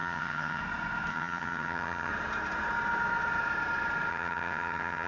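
Falconi all-geared radial drilling machine running: a steady motor and gearbox hum under a high, even whine, getting slightly louder about two and a half seconds in.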